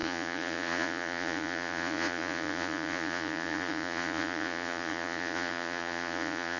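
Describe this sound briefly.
RevAir reverse-air hair dryer running steadily: a steady motor drone with one constant hum and an airy hiss. The dryer works like a vacuum, sucking air and hair into its wand.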